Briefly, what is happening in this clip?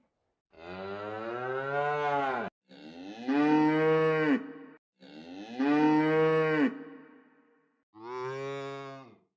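Cattle mooing.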